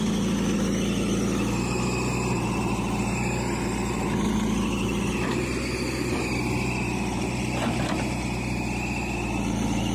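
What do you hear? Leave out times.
JCB 3DX backhoe loader's diesel engine running steadily while the backhoe digs soil.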